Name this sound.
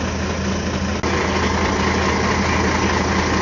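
fire engine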